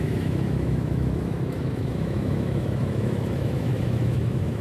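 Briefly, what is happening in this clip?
Small motorcycle engine running steadily while riding down a town street.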